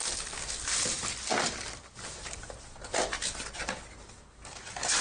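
Cardboard trading-card box being opened and handled by hand: a few short rustles and scrapes of card stock and wrapper, the loudest about one and a half seconds in.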